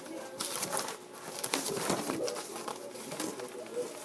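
A sheet of paper rustling and crinkling as it is handled and folded by hand, in short scrapes and crackles, the loudest right at the start.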